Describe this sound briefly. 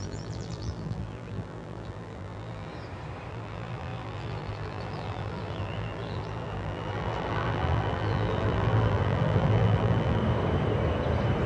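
Jet airliner passing.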